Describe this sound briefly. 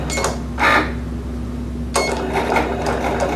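Cricut Explore Air 2 cutting machine running a test cut.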